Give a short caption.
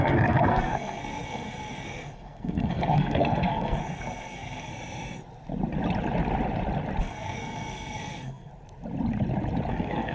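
A scuba diver breathing through a regulator underwater: a short hiss on each inhale.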